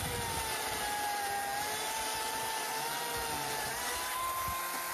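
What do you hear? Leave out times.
Ryobi chainsaw cutting into a log.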